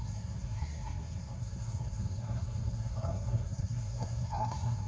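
Steady, high-pitched, evenly pulsing insect drone over a low rumble, with a few brief calls, the clearest about four and a half seconds in.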